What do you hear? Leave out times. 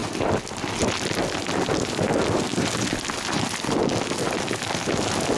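Hurried footsteps crunching and sliding down a steep slope of loose gravel and scree.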